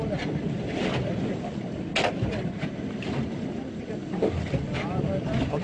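Submarine volcanic eruption heard from a boat: a continuous low rumble broken by sharp explosive cracks, the strongest about two seconds in.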